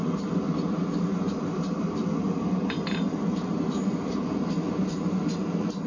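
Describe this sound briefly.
Hand hammer striking a red-hot steel round bar on an anvil.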